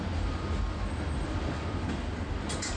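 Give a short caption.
Freight cars rolling past: a steady loud rumble of steel wheels on rail, with clickety-clack over the rail joints, a few sharp clanks and faint squeals now and then.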